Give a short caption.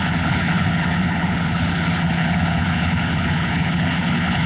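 Don-1500 combine harvester running at work, its diesel engine and threshing machinery making a loud, steady drone that holds unchanged throughout.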